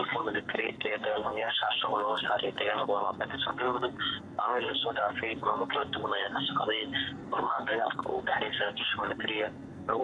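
Speech only: a voice reading a news report in Somali.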